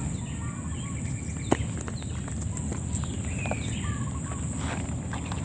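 Birds chirping over a steady high-pitched insect buzz, with a few sharp clicks and footsteps on a gravelly mudflat.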